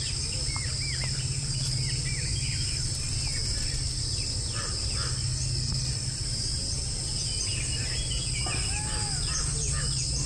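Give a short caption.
Morning outdoor ambience: a steady high-pitched insect drone with scattered bird chirps and calls, over a faint steady low hum.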